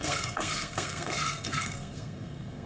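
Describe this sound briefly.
Wooden spatula stirring pumpkin seeds as they roast in a pan.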